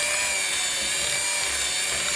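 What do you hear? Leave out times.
Electric hand mixer.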